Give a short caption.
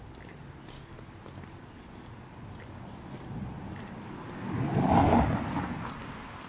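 Insects chirping in short trains of rapid, high-pitched pulses.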